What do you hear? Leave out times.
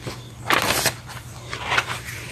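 Paper pages of a handmade altered Little Golden Book journal being turned and handled: irregular paper rustles and flicks.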